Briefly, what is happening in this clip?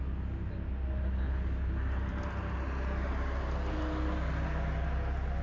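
Motorcycle ride noise at expressway speed: a steady low rumble of wind and road.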